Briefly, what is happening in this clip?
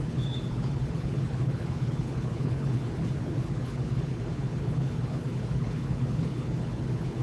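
A steady low background hum.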